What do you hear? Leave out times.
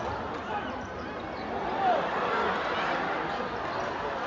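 Arena crowd noise during live basketball play, with ball bounces on the hardwood court and crowd voices.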